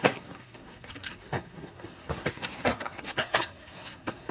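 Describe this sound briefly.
Irregular metallic clinks, knocks and rattles as a Mazda 5 manual transmission, held on a transmission jack, is pushed and shifted into alignment with the engine.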